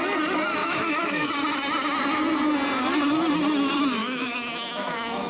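Several radio-controlled racing boats' small engines whining together, their pitches wavering up and down as the boats race around the course.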